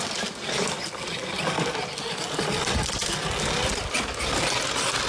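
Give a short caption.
Child's battery-powered toy motorbike rolling over a rough concrete lane, its plastic wheels rattling and crunching.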